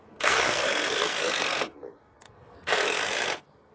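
Cordless power tool working on the exhaust header fasteners in two bursts, a long one about half a second in and a short one about three seconds in.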